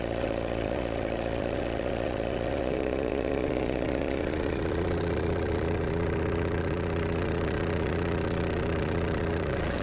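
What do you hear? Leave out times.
Onan MDJE diesel generator set running steadily, with a crackly exhaust note.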